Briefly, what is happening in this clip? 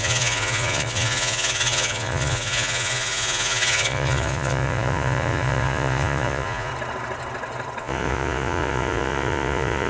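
Electric woodworking power tool running.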